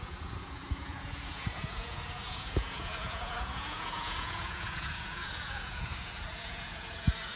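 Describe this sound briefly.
A Märklin mini-club (Z scale) BR 89 model locomotive running around a small oval of track: a soft, steady whir from its tiny motor and wheels on the rails, with a few soft knocks.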